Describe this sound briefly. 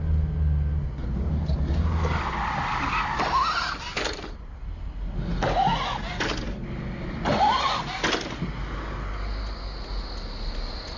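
Horror-film soundtrack of a night drive.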